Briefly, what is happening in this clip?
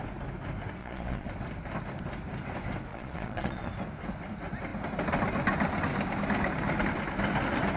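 Tracked lifeboat launching tractor and carriage rumbling and clattering steadily down a concrete slipway.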